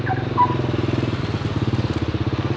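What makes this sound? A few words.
vehicle engine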